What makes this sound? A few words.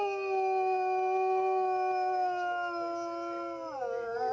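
dog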